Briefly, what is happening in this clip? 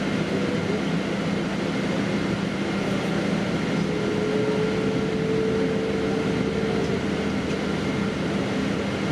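Steady cabin noise of a Boeing 777-200ER taxiing, with engines at idle and cabin air rushing. A low hum and faint high whine tones hold steady throughout.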